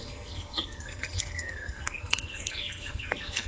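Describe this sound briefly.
Several songbirds chirping and singing at once, a continuous chorus of short calls and whistled phrases over a steady low rumble.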